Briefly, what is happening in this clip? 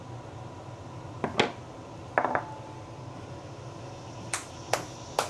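Kitchenware being handled on a prep table.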